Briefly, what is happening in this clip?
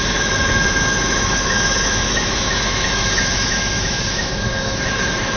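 Diesel locomotive engine idling with a steady drone and a constant high whine.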